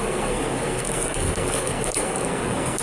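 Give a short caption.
Clear cellophane candy wrapper crinkling as it is handled: a few short, sharp crackles.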